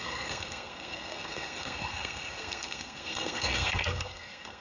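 A hooked steelhead thrashing and splashing at the surface about three and a half seconds in, over the steady rush of the river.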